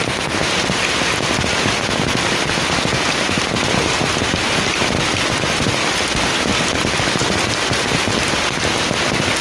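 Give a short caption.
Heavy rain falling steadily, a dense patter of drops striking an umbrella overhead and the thick foliage around it.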